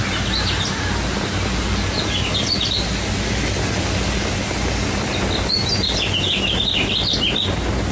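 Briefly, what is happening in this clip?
Steady low hum and road noise of a moving car, with bird chirps heard in short bursts.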